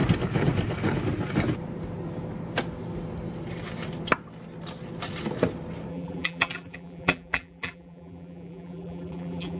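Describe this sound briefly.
Kitchen work sounds.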